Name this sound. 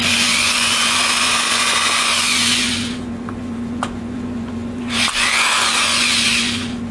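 electric screwdriver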